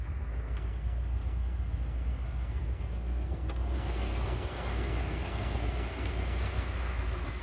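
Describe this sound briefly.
Corvette's carbureted Chevrolet small-block V8 running at a steady idle.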